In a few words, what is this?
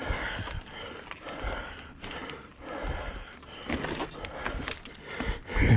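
breathing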